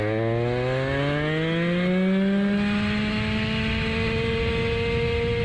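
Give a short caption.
RDM Piaggio 79cc engine on a motorized bicycle accelerating.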